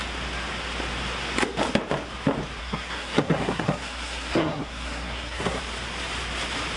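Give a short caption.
Cardboard box and packing being handled.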